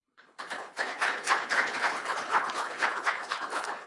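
Audience applauding, starting about half a second in and tapering off near the end.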